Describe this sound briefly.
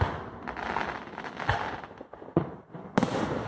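Aerial firework shells bursting in a rapid barrage.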